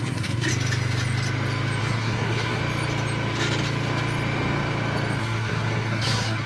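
Small engine of a farm utility vehicle running steadily as it drives. It settles back to a slower, pulsing idle near the end as the vehicle comes to a stop, with a few brief rattles along the way.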